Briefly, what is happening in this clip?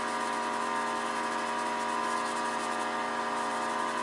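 Hose-fed compressed-air paint spray gun hissing steadily as it sprays paint, over a steady machine hum.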